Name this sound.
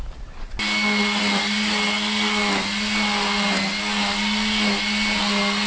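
line trimmer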